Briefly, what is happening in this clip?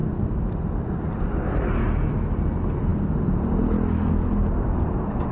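Road traffic and wind noise on the microphone of a camera riding on a moving bicycle: a steady loud rumble.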